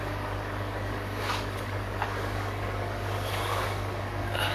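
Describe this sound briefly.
Steady electric hum of small aquarium pumps running in plastic fry tanks.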